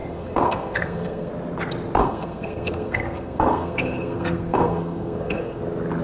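A tennis rally: the ball is struck back and forth by rackets about every second and a half, four or five sharp hits in all, with lighter ball bounces and short high chirps between the hits.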